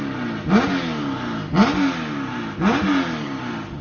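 Porsche 911 RSR's air-cooled flat-six engine being blipped three times, about once a second. Each blip rises sharply in pitch and falls back to a lumpy idle.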